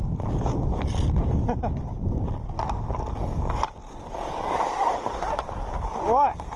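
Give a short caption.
Ice hockey skate blades carving and scraping across outdoor rink ice as players skate, with occasional sharp clacks of sticks on the puck. A low rumble comes and goes under the scraping.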